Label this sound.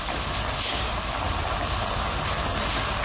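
frying food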